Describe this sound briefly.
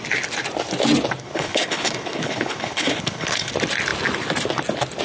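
Nutria gnawing and chewing a raw carrot close up: a steady run of small crisp crunches.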